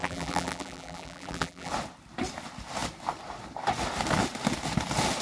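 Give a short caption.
Crinkling plastic bag and rustling fresh leafy greens, handled and tipped out onto a large aluminium tray, a dense crackle of small sharp ticks that starts a moment in.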